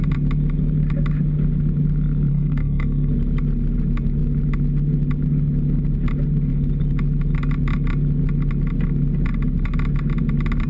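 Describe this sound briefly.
Snowmobile engine running steadily at trail-riding speed, a constant low drone, with short patches of rattling now and then as the machine rides over the trail.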